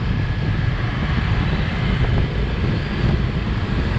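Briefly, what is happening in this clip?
Motor scooter engine running steadily at low speed among other motorcycles.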